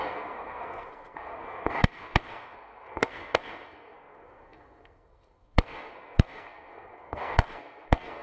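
Shot-timer start beep, then a pistol fired eight times in four quick pairs of double-taps, each shot sharp and echoing off the range.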